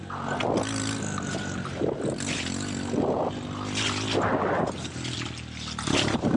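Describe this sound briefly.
Small four-stroke pit bike engine running at moderate revs while riding, its pitch rising and falling a little with the throttle. Irregular bursts of rushing noise sound over it.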